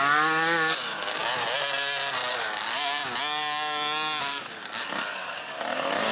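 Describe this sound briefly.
Small two-stroke engines of children's mini motocross bikes revving hard on a dirt track, one bike after another. The buzzing pitch climbs and drops again and again with throttle and gear changes.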